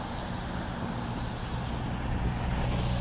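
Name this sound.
motor vehicle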